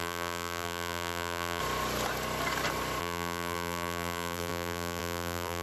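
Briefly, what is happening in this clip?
Small gasoline engine of a hydraulic log splitter running steadily, its note shifting slightly a few times as the ram is worked through logs, with a few light knocks.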